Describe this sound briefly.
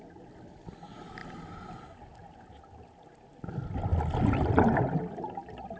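Scuba diver breathing through a regulator underwater.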